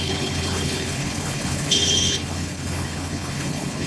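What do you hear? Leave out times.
Concrete pump running with a steady, loud engine drone.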